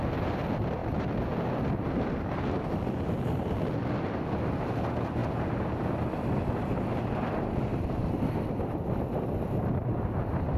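Keeway K-Light 202 motorcycle cruising at speed, its engine running steadily under heavy wind noise on the microphone.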